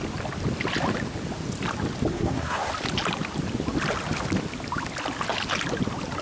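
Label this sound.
kayak paddle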